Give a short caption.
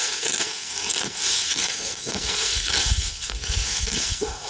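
A hand sickle cutting dry, ripe wheat stalks.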